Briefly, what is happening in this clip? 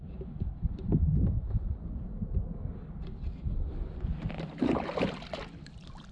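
Water sloshing and trickling as a small plastic cup is dipped into the water beside a kayak and scooped up.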